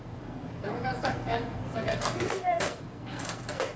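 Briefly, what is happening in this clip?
A Nerf foam-dart blaster being cocked and fired over and over.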